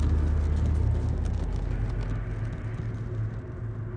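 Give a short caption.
A low, rumbling drone from the film's score that slowly fades out.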